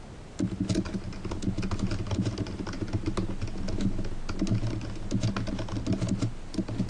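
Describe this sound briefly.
Typing on a computer keyboard.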